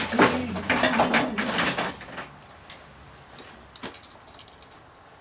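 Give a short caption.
Rapid scraping and clicking of a hand tool against a spalted oak blank on the lathe as a tenon is marked out, with a man humming over it.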